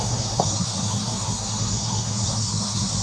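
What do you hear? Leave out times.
Steady high-pitched insect chorus, with a low rumble underneath that shifts in pitch now and then.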